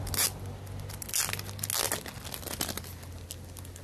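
Clear plastic wrap on a hardcover book crinkling and tearing as it is pulled open, in three sharp bursts, the loudest about two seconds in, with smaller crackles between.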